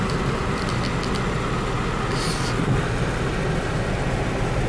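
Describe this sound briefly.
Steady in-cabin noise of a car rolling slowly down a steep brick-paved street.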